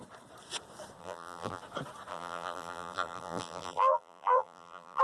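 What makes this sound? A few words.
dog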